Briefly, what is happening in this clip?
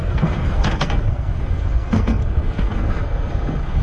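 Wind rumbling on the microphone over the sound of the sea against a small fishing boat.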